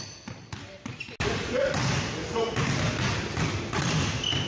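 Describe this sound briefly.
Basketballs dribbled on a hardwood gym floor.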